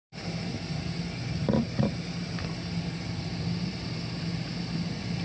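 Steady hiss of a faucet running water, with two sharp clicks close together under two seconds in.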